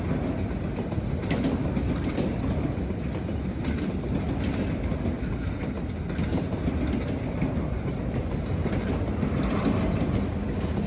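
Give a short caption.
Autorack freight cars rolling steadily past on the rails: a continuous rumble of steel wheels with occasional clicks over the rail joints.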